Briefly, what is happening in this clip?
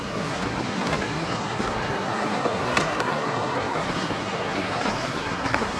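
Steady rushing noise of river water, with wind on the microphone.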